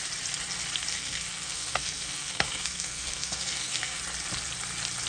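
Lamb chops searing in hot oil in a frying pan, a steady sizzle with scattered crackles and a few sharper clicks.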